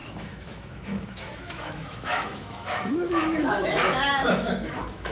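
A dog whining: one whine that rises, holds and falls about three seconds in, then higher whining a second later.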